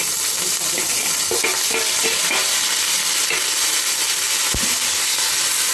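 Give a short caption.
Chopped onion, capsicum and tomato sizzling as they fry in oil in a stainless steel pan, stirred with a spatula.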